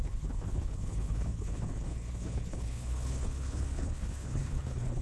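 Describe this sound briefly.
BMW motorcycle engine running on the move, its pitch rising several times as it accelerates, with wind noise on the microphone throughout.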